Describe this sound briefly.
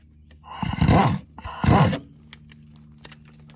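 Pneumatic impact wrench undoing the blade bolt of a lawn mower, hammering in short bursts.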